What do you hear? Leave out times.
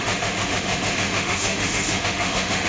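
WDM3A diesel locomotive (ALCO 251 16-cylinder engine) working under load ahead of the train: a steady low humming over the rolling clatter of the passenger coaches' wheels on the rails.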